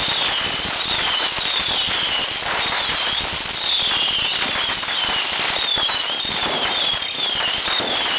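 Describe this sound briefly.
Bottle rockets firing nonstop in a mass launch from a homemade launcher: a dense, steady crackle of launches and pops, with many overlapping shrill whistles sliding up and down in pitch.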